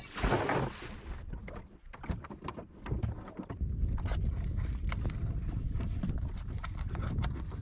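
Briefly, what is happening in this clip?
Anchor rope being handled and tied off around a bow cleat on a small boat, with the rope rubbing and repeated small knocks on the hull, over wind buffeting the microphone and water lapping.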